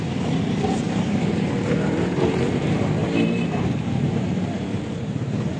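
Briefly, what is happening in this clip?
Mutton liver cooking in a large iron tawa of bubbling oil over a wood fire: a steady, low bubbling rumble.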